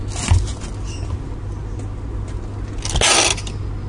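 Hands handling things on a cloth-covered table: a soft knock at the start and a short scrape, then about three seconds in a brief loud rustle of plastic bubble-wrap packaging being pushed aside.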